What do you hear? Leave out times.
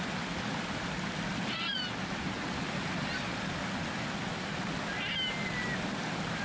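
Gulls calling over a rushing stream.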